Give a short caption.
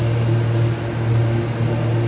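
A steady low machine hum with a fainter steady tone above it, like a fan or cooling unit running, with a few faint light clicks from the monitor's front-panel buttons being pressed.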